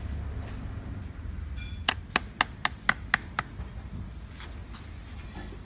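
A quick run of seven sharp knocks, about four a second, over a low steady rumble.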